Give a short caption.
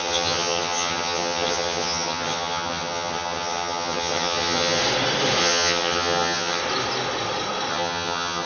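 Radio-controlled model construction machines whining, their small electric motors and servos working.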